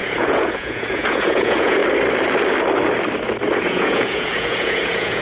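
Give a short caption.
Noise for the first two-thirds.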